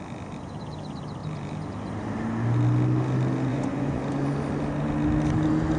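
An engine running steadily in the background, a low hum that grows louder about two and a half seconds in and stays up.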